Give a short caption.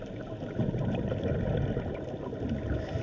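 Underwater noise of a scuba dive.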